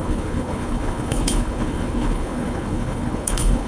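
Two computer mouse clicks about two seconds apart, each a quick double tick of the button pressing and releasing, over a faint low hum.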